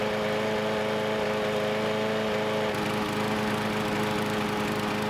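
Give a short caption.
Small single-cylinder lawnmower engine on a Craftsman push mower: a few handling clicks and knocks.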